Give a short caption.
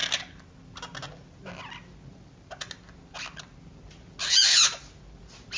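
Orange-fronted parakeets giving short, harsh squawks and chatter at irregular intervals, a handful of them much louder than the softer calls between.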